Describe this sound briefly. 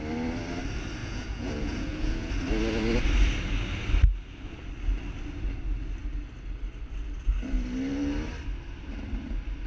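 Dirt bike engine revving up and down repeatedly as the bike accelerates and shifts, with wind rushing over a helmet-mounted microphone.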